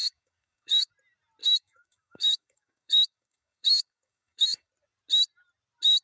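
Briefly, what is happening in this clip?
Grey francolin calling.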